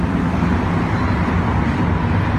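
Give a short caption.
City street traffic: steady road noise with a heavy vehicle's engine running close by.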